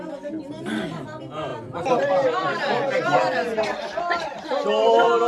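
Several men's voices talking over one another in a room: lively group chatter.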